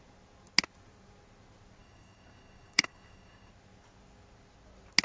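Three single computer mouse clicks, about two seconds apart, over a faint steady hum.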